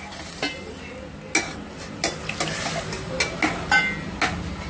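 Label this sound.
spoon and pot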